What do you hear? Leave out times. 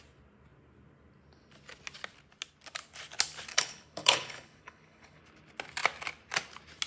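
Stiff clear plastic blister packaging being handled and opened to take out a set of knives.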